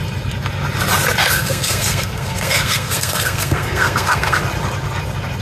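A plastic stir stick scraping the last resin out of a small mixing cup: soft, irregular scratching strokes, over a steady low hum.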